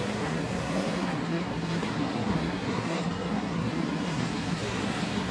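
Shin-Keisei 200 series nose-suspended-motor electric train running, heard from the driver's cab: a steady rush of wheel and track noise with a constant low motor hum underneath.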